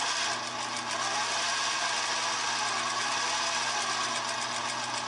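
Singer 20U industrial zigzag sewing machine, driven by its separate half-horsepower motor, running steadily while zigzag-stitching the second side of a buttonhole, with a fast, even stitch rhythm. It starts suddenly and stops suddenly after about five seconds.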